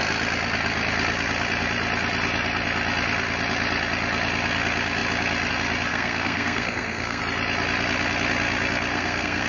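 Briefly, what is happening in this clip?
Heavy diesel engine running steadily, its pitch stepping up and down a few times.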